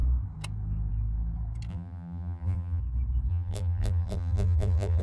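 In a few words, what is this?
hand tools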